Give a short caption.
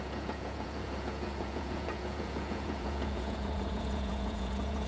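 Caterpillar D6D crawler's diesel engine running steadily under load at about 1400 revs, pulling an eight-furrow plough, with steel track clatter.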